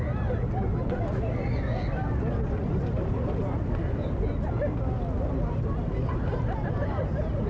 plage municipale, Aix-les-Bains, France - ambiance de plage.
Face au lac ambiance de plage avec bande cyclable en béton.